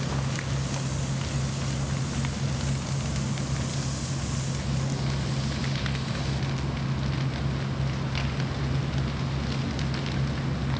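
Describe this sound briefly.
House fire burning fully involved, with constant crackling and popping, over the steady low drone of fire engines running.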